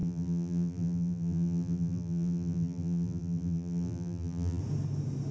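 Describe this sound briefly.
Turboprop airliner engine and propeller heard from inside the cabin.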